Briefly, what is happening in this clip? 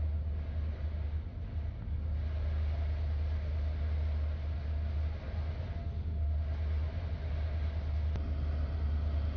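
Queen Beetle high-speed ferry under way at speed, heard from inside the passenger cabin.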